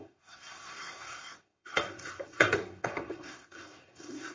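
Wooden spatula stirring and scraping dry-roasted cumin, fennel and ajwain seeds around a nonstick frying pan: an irregular run of scrapes and rustles starting about two seconds in.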